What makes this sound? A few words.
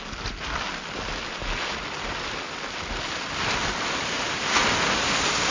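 tarp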